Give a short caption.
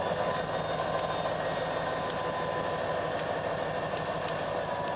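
Pan Am Railways diesel-electric locomotive engine running steadily.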